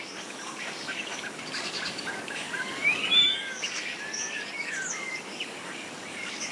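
Small birds chirping and calling over a steady outdoor hiss, a mix of short chirps and sliding whistled notes, loudest about three seconds in.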